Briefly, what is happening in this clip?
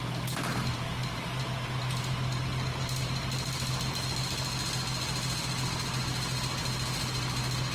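Homemade reciprocating magnet engine rig, driven by a battery-powered electric motor, running with a steady hum and a faint high whine.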